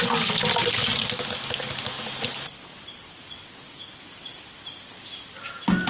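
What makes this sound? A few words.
blender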